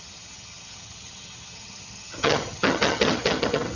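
Steady background hiss, then about a second and a half of clattering metal knocks and clinks as transmission valve body sections are picked up and set down on the bench.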